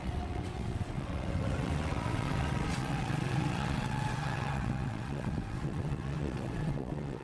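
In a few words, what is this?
motor scooter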